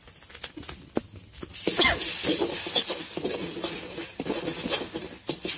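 A metal spatula knocking and scraping in a metal kadai as masala paste is stirred: a few faint ticks, a sharp knock about two seconds in, then a few seconds of scraping.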